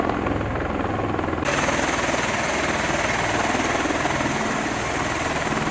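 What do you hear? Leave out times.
Loud, steady rotor and turbine noise of MV-22B Osprey tiltrotors and CH-53E Super Stallion helicopters.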